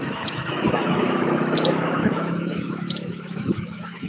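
A motor vehicle's engine running close by, building about a second in, holding steady, then fading away near the end as it passes.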